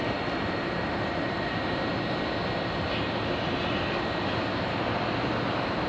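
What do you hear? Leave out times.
Boeing 737-300's CFM56 turbofan engines at takeoff thrust during the takeoff roll.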